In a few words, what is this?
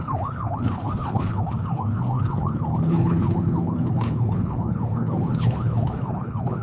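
siren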